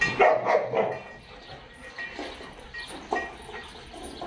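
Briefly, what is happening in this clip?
Dogs barking on and off, several calls at a time, in a yard full of dogs.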